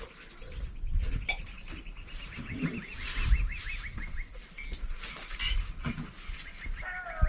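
Animal calls: a rapid series of short high chirps that runs for about three and a half seconds starting about half a second in, then a falling call near the end, with scattered low knocks underneath.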